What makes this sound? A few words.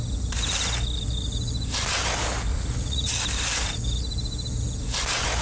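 trowel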